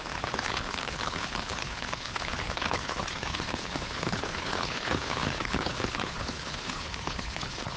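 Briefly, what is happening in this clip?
Steady rain falling, with many sharp ticks of close drops hitting a surface over a continuous hiss.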